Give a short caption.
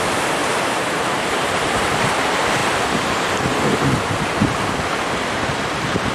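Steady rush of rough sea surf breaking, with wind gusting on the microphone.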